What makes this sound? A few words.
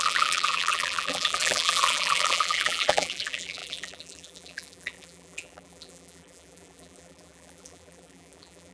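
pouring liquid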